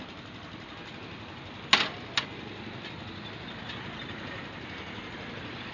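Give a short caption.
Steady background noise of a street food stall, broken by a few sharp knocks.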